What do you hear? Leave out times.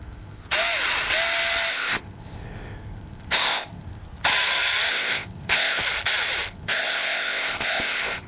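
Ratchet wrench clicking in about five runs, each starting and stopping sharply with short pauses between, as the fasteners of a scooter's air cleaner are undone.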